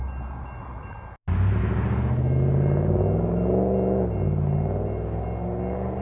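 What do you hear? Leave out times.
Railroad crossing warning bell ringing steadily over the low rumble of a freight train at the crossing.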